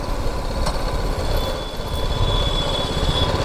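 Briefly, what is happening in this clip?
BMW G 310 GS single-cylinder engine running under way, with a rumble of wind noise.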